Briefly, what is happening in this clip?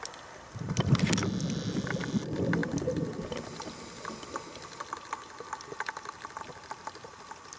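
A scuba diver's exhaled breath bubbling out of the regulator, heard underwater through the camera's housing.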